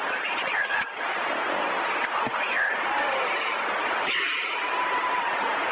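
Loud, dense soundtrack under the opening titles: a wash of noise with short voice-like cries gliding up and down and a sharp bang about half a second in. It cuts off suddenly at the end.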